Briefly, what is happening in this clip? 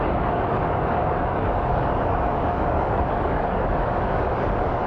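Airbus A380 four-engine jet airliner after touchdown: its engines give a steady loud rushing noise with a high whine on top.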